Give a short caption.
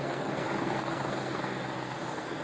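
Helicopter running on the ground.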